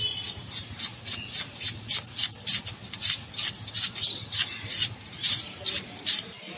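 Red onion being sliced against the curved iron blade of a boti: a quick run of crisp cutting clicks, about three a second, which stops shortly before the end.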